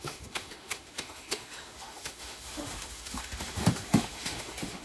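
Horses' hooves stepping and shuffling over straw-covered ground in a scatter of irregular knocks, with two heavier thuds about four seconds in.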